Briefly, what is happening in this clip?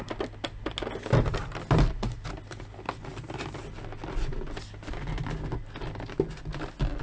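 Cardboard box and plastic tray packaging of an action figure being handled: scattered clicks, taps and crinkling as the tray is worked out of the box.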